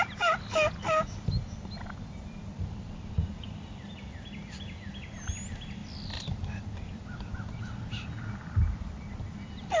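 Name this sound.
turkey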